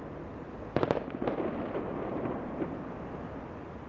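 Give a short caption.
A distant aerial fireworks display.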